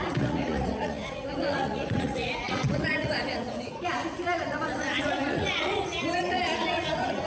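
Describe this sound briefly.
A basketball bouncing on a paved court during a pickup game: a handful of irregular dull thuds, with players' voices calling out throughout.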